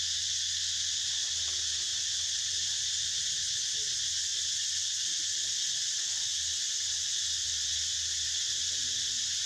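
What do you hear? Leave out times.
A steady chorus of insects: a loud, continuous high buzz that holds without a break.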